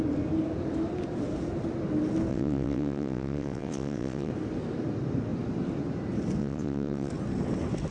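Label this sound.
engine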